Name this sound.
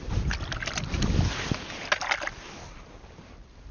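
wind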